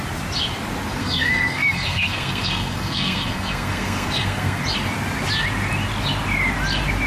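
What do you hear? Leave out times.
Birds chirping: a short high call repeated steadily, with a few lower warbling notes, over a faint steady outdoor hiss.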